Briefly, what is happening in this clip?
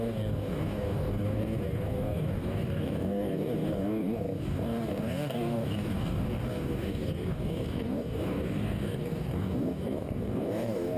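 A 250-class motocross bike's engine heard from on the bike while racing, revving up and falling back again and again as the rider opens and closes the throttle and shifts through jumps and turns.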